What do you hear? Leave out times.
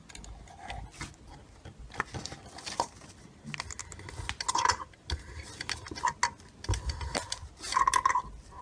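Hands handling a small plastic flat-cable connector and a four-wire flat cable in the jaws of a clamping tool.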